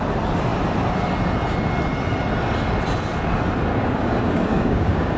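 Steady outdoor city background noise: an even low rumble and hiss, with a few faint clicks near the end.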